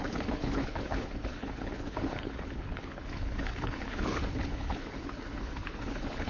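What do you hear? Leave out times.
Mountain bike riding down a dirt trail: tyres rolling over rough ground and the bike rattling, with frequent short knocks over a steady rumble.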